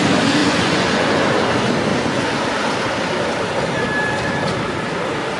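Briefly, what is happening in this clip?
A city bus driving past over a steady din of street traffic.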